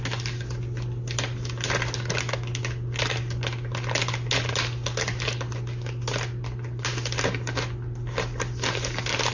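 Crinkly packaging being handled in the hands, giving a dense run of irregular crackles, over a steady low hum.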